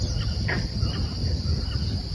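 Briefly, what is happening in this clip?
Outdoor ambience of insects trilling in a steady high drone, with a few brief bird chirps over a low rumble.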